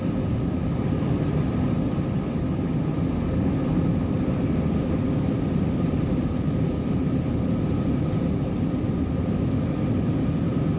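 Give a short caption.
Airbus A321-200 jet engines at takeoff climb thrust, heard inside the passenger cabin as a loud, steady rumble with a steady whine over it.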